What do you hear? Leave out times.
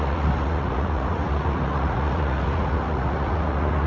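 Steady road-traffic noise with a continuous low rumble.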